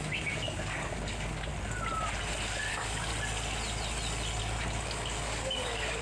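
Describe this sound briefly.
Banana fritters sizzling in a deep pot of hot oil, a steady hiss, with short bird chirps now and then.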